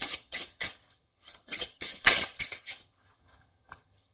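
Deck of oracle cards being shuffled by hand: a run of quick papery flicks and slides, loudest a little past two seconds in, fading to a few faint ticks near the end.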